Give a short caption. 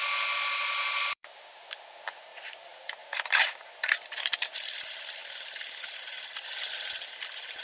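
A small narrow-belt grinder runs with a steady whine.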